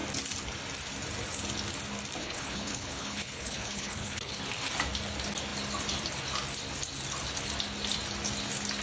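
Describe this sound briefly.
Food frying in oil in a frying pan: a steady sizzle, with an occasional light knock.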